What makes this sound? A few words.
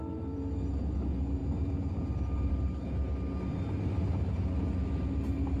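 freight train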